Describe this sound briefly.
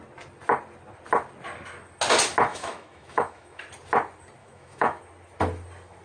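Kitchen knife slicing cucumber on a wooden cutting board.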